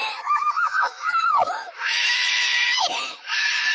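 A boy's voice yelling and screaming, played backwards so the words come out garbled. Halfway through, the choppy yelling gives way to a long harsh scream, which breaks off briefly and then starts again.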